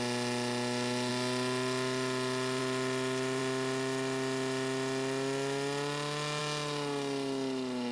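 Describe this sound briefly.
Portable fire pump's petrol engine running hard as it pumps water through the attack hoses.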